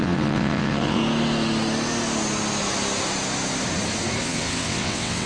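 John Deere 4010 diesel super stock pulling tractor, its 466-cubic-inch four-turbocharger engine running flat out under load while pulling the sled. A high whistle joins the engine about halfway through.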